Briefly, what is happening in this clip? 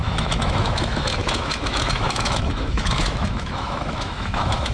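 Enduro motorcycle ridden over rough ground, heard from an on-board camera: engine noise mixed with wind on the microphone and many irregular sharp knocks and rattles from the bumps.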